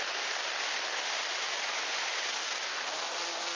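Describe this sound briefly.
Steady rush of airflow buffeting the onboard camera of an EasyGlider radio-controlled foam glider in flight.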